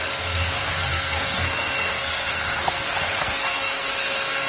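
A handheld craft heat gun blowing with a steady, even whir, drying freshly applied paint.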